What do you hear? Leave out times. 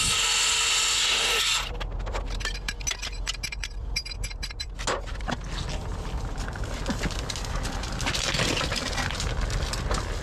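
A handheld power tool running at full speed in two long steady runs.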